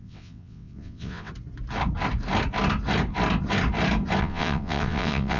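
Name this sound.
suspension bushing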